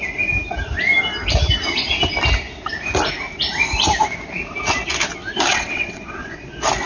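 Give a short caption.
Birds chirping and trilling in forest, with a run of quick repeated notes in places, over the crunch and rustle of footsteps on dry leaf litter.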